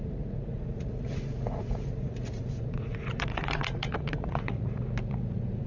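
Car engine idling, a steady low hum heard from inside the cabin, with a cluster of irregular clicks and ticks about three seconds in.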